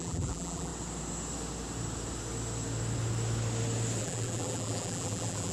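Mitsubishi Heavy Industries VRF outdoor unit running: a steady fan drone with a low hum from the compressors, growing a little louder about two and a half seconds in.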